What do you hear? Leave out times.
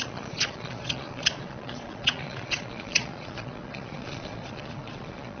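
Close-up eating sounds: chewing and biting a piece of skewered seafood.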